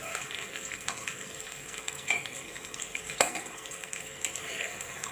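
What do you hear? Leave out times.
Chhana patties frying in hot oil in a metal kadai with a steady sizzle, while a metal spatula scrapes and clinks against the pan as they are lifted out one by one.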